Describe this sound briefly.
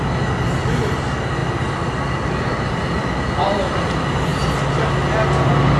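NJ Transit bilevel commuter coaches rolling past at close range.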